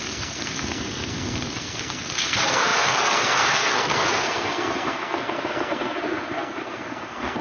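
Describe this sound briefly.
Steady heavy rain falling on a pond.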